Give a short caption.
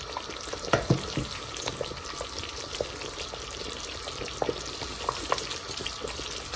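Pakora curry simmering and sizzling in a steel pot while a silicone spatula stirs it, with many small pops.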